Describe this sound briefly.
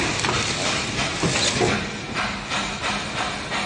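Plastic cup packing machine running: rapid clattering knocks and clicks from the cup stacks and mechanism over a steady hiss.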